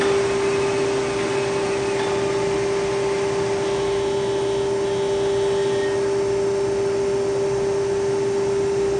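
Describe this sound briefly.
Océ Arizona flatbed printer running as it prints.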